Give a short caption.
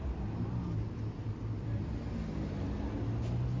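City street traffic: vehicle engines running steadily in the low range, with a couple of faint sharp ticks.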